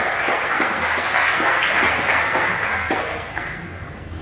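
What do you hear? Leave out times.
Audience applauding.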